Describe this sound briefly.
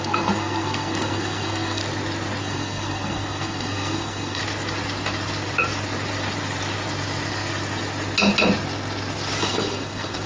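Chicken breast and Brussels sprouts sizzling quietly in a honey caramel sauce in a pan, a low steady hiss.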